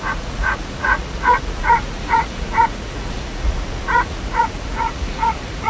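A crow cawing in two runs of short, evenly spaced calls, about seven and then about six, with a pause of a second or so between.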